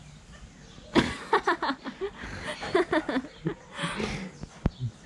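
Parrots calling in an aviary: a run of short, chattering calls starting a little under one and a half seconds in, with a single sharp click near the end.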